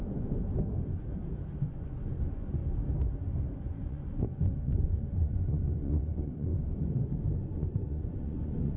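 Thunder from a thunderstorm, a low, continuous rumble.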